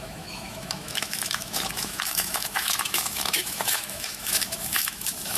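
A small parcel's paper and tape wrapping being torn and crinkled open by hand: a run of irregular crackles and rustles.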